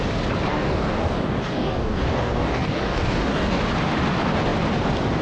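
Breaking surf and whitewater washing through the shallows, with wind buffeting the microphone in a steady rush.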